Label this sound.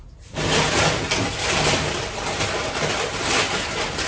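paper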